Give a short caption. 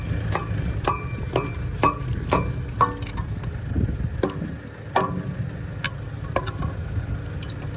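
Metal striking metal.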